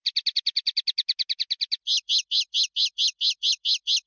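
Common linnet singing: a fast trill of about a dozen notes a second begins a moment in, then switches about two seconds in to a slower, evenly paced run of longer notes, about five a second.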